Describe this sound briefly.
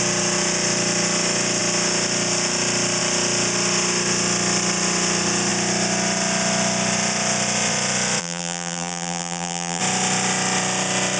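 ReGenX generator test rig spinning at close to 2,000 RPM.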